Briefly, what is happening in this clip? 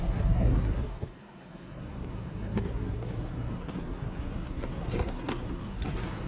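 Toyota 4Runner driving, with wind rushing on the microphone and road noise.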